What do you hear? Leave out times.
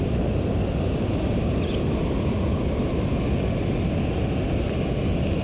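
Steady low rumble and rush of water pouring through open dam spillway gates, an unbroken dense noise that does not change.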